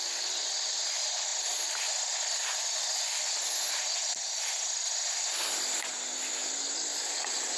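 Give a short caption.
Steady daytime chorus of insects such as crickets, a high-pitched shrill trilling with a pulsing pattern, broken by a few sharp clicks.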